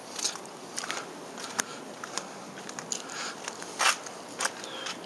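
Footsteps with scattered small clicks and scuffs, irregularly spaced about one or two a second, over a faint steady hiss.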